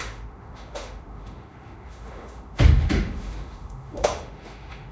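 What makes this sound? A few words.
door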